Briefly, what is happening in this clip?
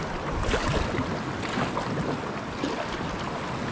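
Fast creek current rushing around a kayak, with paddle strokes splashing now and then and wind buffeting the microphone.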